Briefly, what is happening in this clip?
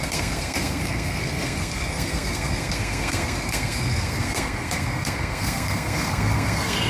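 Metal spatula and tongs knocking and scraping against a steel karahi as chicken karahi is stirred, in irregular clinks over a steady hiss of cooking.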